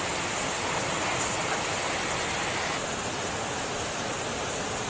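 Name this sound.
waterfall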